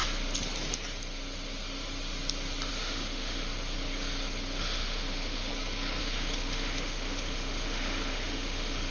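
A steady low mechanical hum, like a motor or engine running, holding an even pitch throughout, with a few faint clicks in the first second.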